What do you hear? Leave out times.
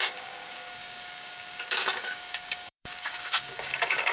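Small metal parts and hand tools clinking and clattering on a wooden workbench as a vintage lawn edger is taken apart.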